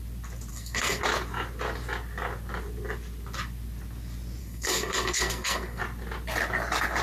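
Cats scratching and pawing at new toys, a cardboard scratch pad and a plastic ball-track toy. Two bursts of sharp clicks and scratchy rasps come about half a second in and about four and a half seconds in, and a steadier scratching rasp follows near the end.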